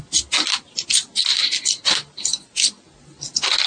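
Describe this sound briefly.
Crisp, irregular crackling and snipping as soft modeling clay is worked with plastic craft scissors.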